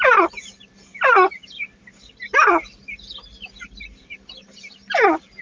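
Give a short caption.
Grey francolins calling.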